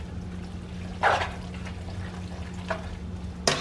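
Silicone spoon stirring spaghetti through thick Alfredo sauce in a metal pot: a few wet squelching scrapes, the sharpest about three and a half seconds in, over a steady low hum.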